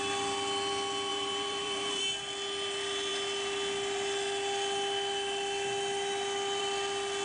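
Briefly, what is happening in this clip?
AccTek AKM-1325 CNC router's spindle whining steadily as its bit routes a pattern into MDF, with the hiss of the cut under the whine.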